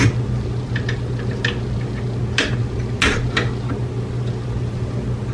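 Metal clicks and clacks of a Draco NAK-9 AK-pattern pistol's parts being fitted back together by hand during reassembly after field-stripping, several sharp clicks with the loudest about halfway through, over a steady low hum.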